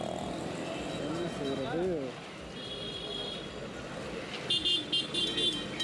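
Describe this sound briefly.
Busy street traffic heard from a slowly moving motorcycle: vehicle horns toot several times.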